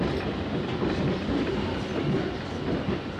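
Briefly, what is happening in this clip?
Nankai Shiomibashi Line train running, heard from inside the car.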